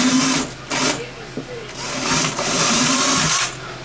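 Cordless drill with an 11/64-inch bit boring bridge pin holes through an acoustic guitar's top: the motor runs steadily and stops about half a second in, then runs again more quietly for about a second and a half near the end.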